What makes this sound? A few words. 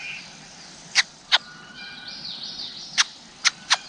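birdsong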